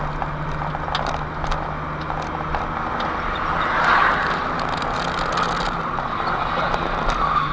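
Vehicle driving on a city road, recorded by its own dashcam: a steady engine hum and tyre and road noise, with a brief screech about halfway through that sounds like tyres skidding.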